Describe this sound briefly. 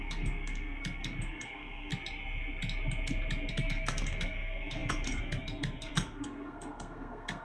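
Computer keyboard keys and mouse buttons clicking in quick, irregular runs throughout, over a steady low hum.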